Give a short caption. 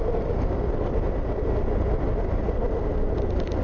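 Motorcycle cruising at about 25 km/h: steady engine and road noise mixed with wind rushing over the mounted camera's microphone.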